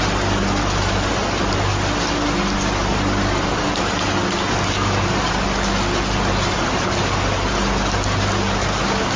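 Rain-sound sleep track: steady rain patter with scattered sharp drop ticks, over low steady humming tones that fade in and out, a delta-wave track.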